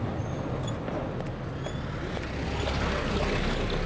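Car driving past over a steady low street rumble, growing louder toward the end as it comes close.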